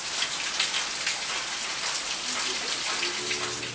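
Steady rain falling: a dense, even hiss of many small drops.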